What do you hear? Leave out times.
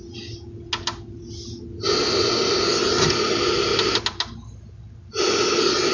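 Sony boombox's FM radio tuned one step off the station, giving two loud blocks of static hiss.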